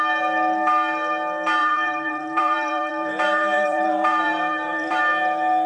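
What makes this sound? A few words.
church bell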